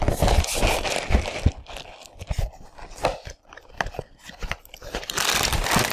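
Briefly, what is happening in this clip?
A cereal box being handled and its plastic inner bag crinkling and tearing open.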